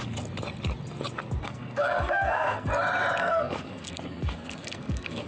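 A rooster crows once about two seconds in, a call of about a second and a half broken into two parts, loud over close chewing and mouth clicks of someone eating.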